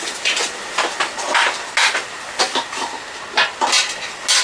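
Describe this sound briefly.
Cotton quilt top and batting being handled and shifted by hand.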